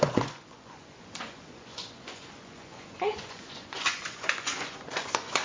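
Handling of a ring-binder planner and its cardboard box: scattered soft taps and paper rustles as it is settled into the box and a paper sheet is laid over it, the rustling and clicking growing busier in the last two seconds.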